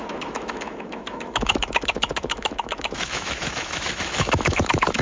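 A rapid, irregular run of sharp clicks or taps, roughly ten a second, faint at first and louder from about one and a half seconds in.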